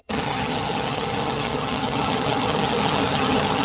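Steady mechanical hum with a few held low tones, like a fan running, cut by a brief full dropout about a quarter second in.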